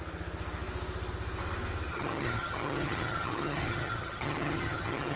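SYM Cruisym scooter's single-cylinder four-stroke engine idling, then revved in about five quick throttle blips starting about two seconds in. It is run to turn the gears and spread freshly refilled transmission oil.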